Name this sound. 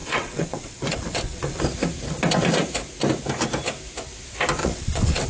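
hammer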